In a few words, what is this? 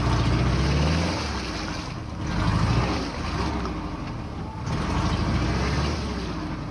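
car engine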